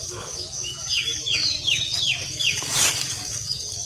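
A bird calling a quick run of about five short whistled notes, each sliding down in pitch, about one to three seconds in. A steady high-pitched drone sits behind it.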